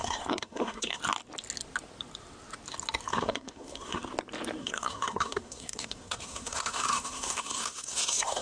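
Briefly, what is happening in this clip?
Close-miked chewing of a sprinkle-coated chocolate cake pop, with many small irregular clicks and crackles from the sprinkles and wet mouth sounds.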